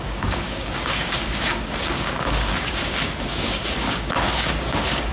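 Hands shaping soft bread dough on a floured worktop: faint pats and rubbing, with scattered soft taps, the loudest about four seconds in.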